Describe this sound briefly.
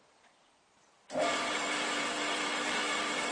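Two-speed metal-cutting band saw switched off, its motor and blade running down to quiet.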